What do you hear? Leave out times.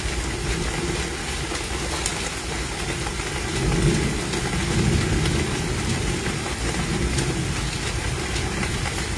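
Steady rain, with low rumbles swelling up a few times.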